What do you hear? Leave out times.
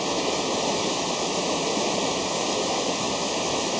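Water rushing down a rocky mountain stream cascade below a waterfall.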